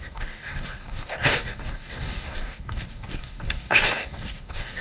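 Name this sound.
breathing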